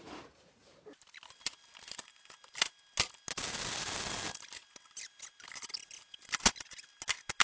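Welder tack-welding a steel bar in place: a short steady hiss about three and a half seconds in, then a run of irregular crackles and pops.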